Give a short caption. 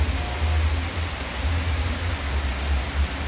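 Heavy rain falling steadily as a dense, even hiss, with a fluctuating low rumble underneath.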